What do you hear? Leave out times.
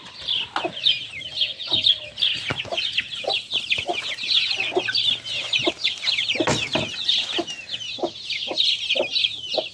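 A flock of chicks peeping nonstop, many high calls overlapping, with clucking now and then. Footsteps and short knocks sound through it.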